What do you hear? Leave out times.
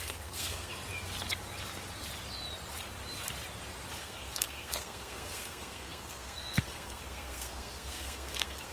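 Scattered soft clicks and scrapes of a plastic credit card scraping slime off a freshwater eel's skin and of the eel being handled.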